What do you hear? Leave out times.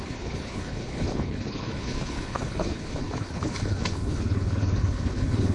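Honda Transalp 600's V-twin engine running as the motorcycle rides along.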